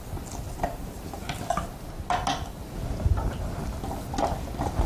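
Light, scattered clicks and knocks of a small blender jar being handled and lifted off its base.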